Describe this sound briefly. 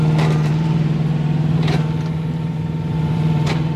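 Hanix mini excavator's engine running steadily as the machine digs, with a few sharp knocks from the working arm and bucket standing out now and then.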